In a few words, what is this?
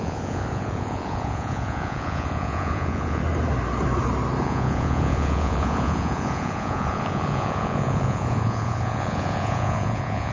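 traffic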